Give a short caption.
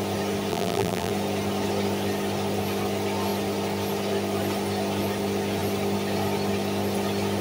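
Hoover front-loading washing machine draining after a rinse: the drain pump runs with a steady hum while the drum empties.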